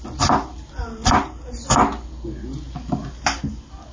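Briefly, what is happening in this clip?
Cleaver-style kitchen knife chopping thin slices of watermelon rind on a plastic cutting board: sharp knocks at an uneven pace, about ten in all.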